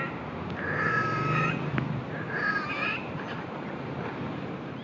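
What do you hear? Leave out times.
Pair of red-necked grebes calling to each other at the nest in about four loud bouts, the greeting between mates as they change over on the eggs.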